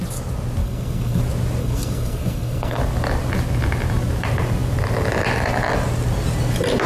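Kitchen knife cutting and scraping through rolled ginger bulla dough against a floured board: faint, irregular scrapes and light clicks over a steady low hum, with a sharper tap near the end.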